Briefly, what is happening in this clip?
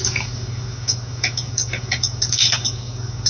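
Scattered computer mouse and keyboard clicks, short and irregular, over a faint steady low hum.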